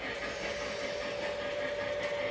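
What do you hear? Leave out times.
Lionel model train running steadily on its track: a constant motor whine over the fine rattle and clickety-clack of the wheels on the rails.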